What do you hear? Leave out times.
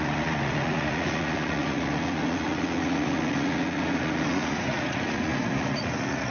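Shantui crawler bulldozer's diesel engine running steadily under load while pushing soil.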